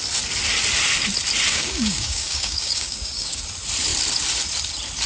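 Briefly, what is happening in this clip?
Rustling and crackling of dry grass, chestnut burrs and a plastic bag as chestnuts are picked up with metal tongs, with a few sharp clicks.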